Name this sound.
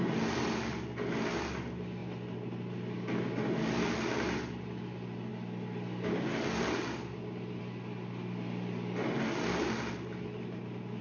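overlock machine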